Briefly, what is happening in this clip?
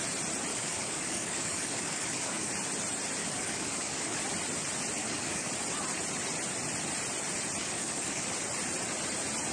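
Waterfall crashing into a rocky pool, with the stream below it rushing over boulders.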